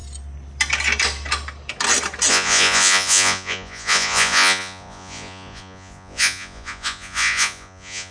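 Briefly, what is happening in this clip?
Small steel hardware (bolt, washers, spring washer and nut) being handled and fitted on a steel bike-carrier channel.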